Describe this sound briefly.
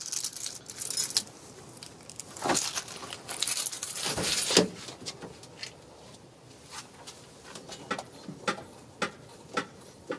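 Front suspension of a 2002 Honda Civic clunking on the driver's side as the car body is rocked by hand.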